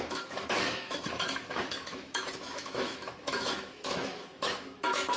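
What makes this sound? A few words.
ladle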